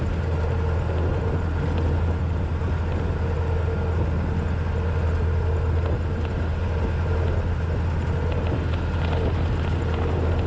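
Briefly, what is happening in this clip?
1926 Ford Model T roadster driving steadily on a gravel road: its four-cylinder flathead engine running at an even speed under a steady low rumble of wind and tyres on gravel.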